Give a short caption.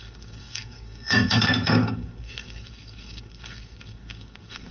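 Orange glitter slime being peeled off a tray and pulled apart by hand.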